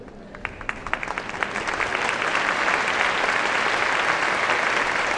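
Arena crowd applauding: a few scattered claps about half a second in, swelling into steady clapping with no voices over it.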